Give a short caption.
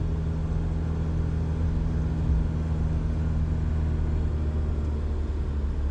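Car engine hum and road rumble heard from inside the cabin as the car drives steadily along a hill road.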